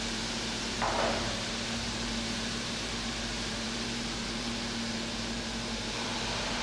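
A steady, fan-like hum and hiss runs throughout, with a brief soft sound about a second in.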